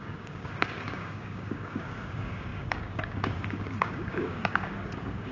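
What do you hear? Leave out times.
Baseballs popping into leather gloves as several players play catch.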